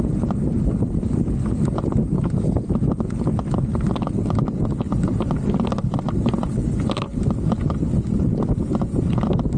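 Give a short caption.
Handlebar-mounted Insta360 X3 camera rattling in a loose mount as a mountain bike rolls over rough grass: a fast, irregular clatter over a low rumble of wind on the microphone.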